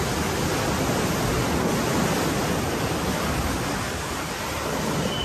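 Surf washing up onto a sandy beach: a steady rush of breaking and receding waves that swells slightly and eases.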